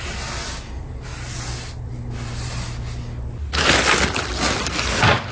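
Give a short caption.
A thin black plastic bag rustled and crinkled by hand, with several sharp crackles.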